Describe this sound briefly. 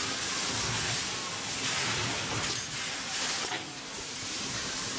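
Metalworking workshop noise.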